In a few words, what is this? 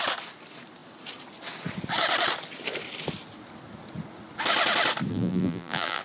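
airsoft gun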